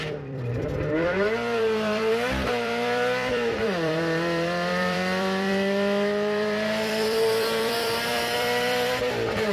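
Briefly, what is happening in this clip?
Competition car's engine heard from inside the cabin, accelerating hard up the gears.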